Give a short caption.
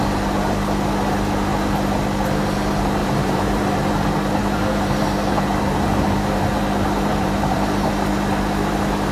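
Steady hum with an even hiss from aquarium air pumps and filters running, unchanging throughout.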